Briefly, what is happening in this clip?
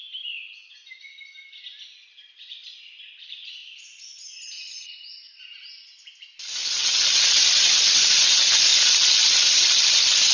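Gram-flour-battered cauliflower pakoras deep-frying in hot oil.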